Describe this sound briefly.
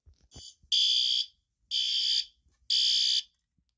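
Fire alarm horns sounding in the temporal-three evacuation pattern: three short high-pitched blasts.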